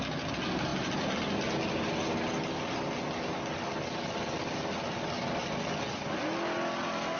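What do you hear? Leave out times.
Loud drag-race car engines running at the strip, with a dense roar of exhaust throughout.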